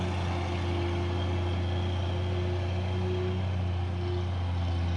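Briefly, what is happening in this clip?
Heavy truck's diesel engine running steadily with a deep drone, pulling slowly up a steep grade under load.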